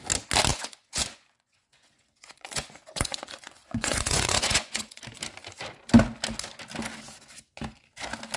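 Wrapping being torn and peeled off a plastic toy capsule by hand, in irregular bursts of rustling and crinkling. There is a short quiet pause about one and a half seconds in and a longer, louder tear around the middle.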